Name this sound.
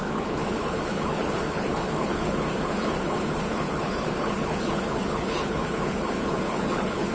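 crane engine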